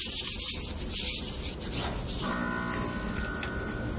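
Fingers rubbing and pressing into packed powdered cleanser in a glass bowl: a fine, gritty, scratchy rustle, strongest in the first second and a half and then fading. From about halfway a faint steady hum with several tones comes in underneath.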